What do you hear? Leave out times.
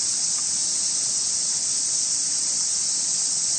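Chorus of summer cicadas: a steady, loud, high-pitched shrill that does not let up.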